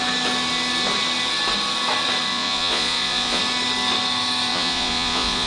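Steady machinery noise in a barn: a constant hum under an even hiss, with no change in level.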